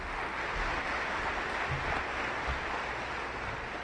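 Audience applauding steadily, easing off near the end.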